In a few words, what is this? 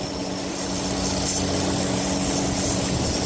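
boat engine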